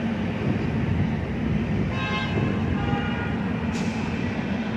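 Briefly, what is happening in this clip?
Steady rumble of city avenue traffic, cars passing along the street.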